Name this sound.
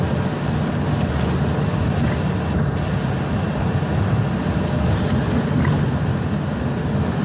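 bus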